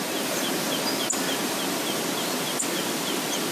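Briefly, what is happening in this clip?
Steady rush of river water.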